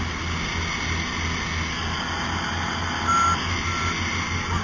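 The engine and rubber snow tracks of a tracked side-by-side utility vehicle run steadily with a low throb. A little over three seconds in, a reversing alarm starts beeping in short high beeps.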